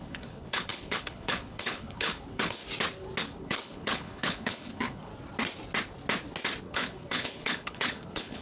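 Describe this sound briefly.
Sledgehammer blows ringing on a red-hot machete blank on a steel post anvil.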